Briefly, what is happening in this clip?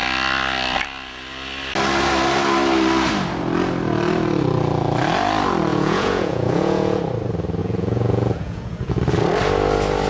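Side-by-side UTV engines revving hard as the machines climb a steep dirt hill, the pitch surging up and down again and again with the throttle. The sound changes abruptly several times as one run gives way to the next.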